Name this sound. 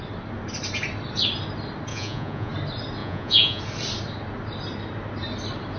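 sparrow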